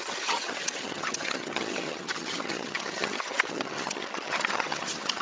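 Mountain bike rolling over a dirt woodland trail, picked up by a camera mounted on the bike: steady tyre and wind noise with frequent sharp clicks and knocks as the bike rattles over bumps.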